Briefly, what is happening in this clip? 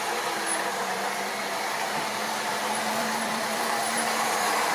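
OO gauge model train running on the layout's track: a steady whirr of the locomotive's small electric motor and the wheels on the rails, with a faint low hum that rises and falls a little.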